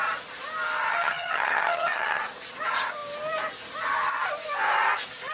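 Husky yowling and howling in a string of wavering calls that slide up and down in pitch, about one a second, while a pet grooming dryer blows on it with a steady whoosh.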